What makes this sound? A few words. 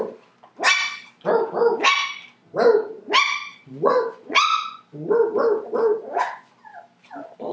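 puppy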